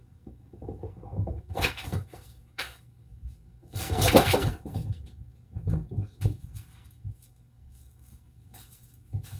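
Kittens playing, with scattered knocks and scuffling and one louder scramble lasting about a second near the middle.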